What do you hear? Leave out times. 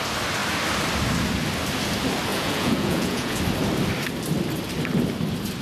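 Steady hiss of rain falling.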